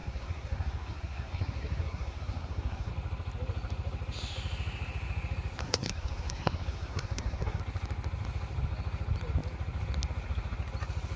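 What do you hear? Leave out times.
A vehicle engine idling: a steady low rumble.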